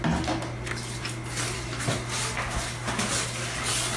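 A sharp knock about a quarter second in, then a cloth mop swishing in uneven strokes across a wet ceramic tile floor as it is washed.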